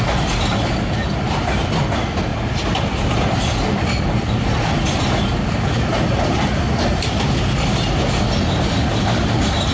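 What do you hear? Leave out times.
A vintage subway train of BMT Standard and R1/9 cars rolls slowly through the station with a steady rumble, its wheels clacking over the rail joints.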